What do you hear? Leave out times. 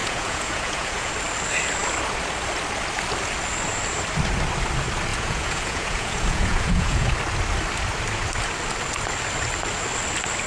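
A steady rushing noise like running water, broken by scattered knocks and clicks from cooking over a wood fire.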